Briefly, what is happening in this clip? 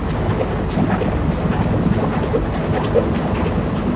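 Steady drone of a running marine diesel generator filling a ship's engine room, a low rumble with a constant patter of small mechanical ticks and clatter.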